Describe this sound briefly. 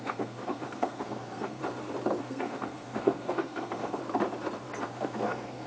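LG F1222TD direct-drive inverter washing machine turning its drum in the main wash. A steady low motor hum runs under an irregular patter of knocks and sloshes from the wet laundry tumbling.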